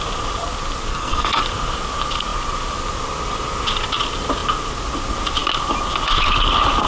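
Scattered sharp taps and clicks of a blue jay landing and pecking on a wooden platform feeder tray strewn with seed, with a quick flurry of taps near the end.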